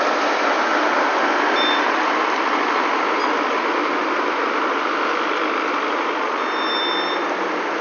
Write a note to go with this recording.
Tarde lluviosa de domingo a la entrada del pueblo.